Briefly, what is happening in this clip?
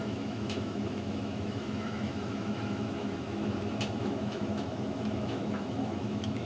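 Narrow-gauge Rhaetian Railway electric train running, with a steady rumble of wheels on rail and scattered clicks.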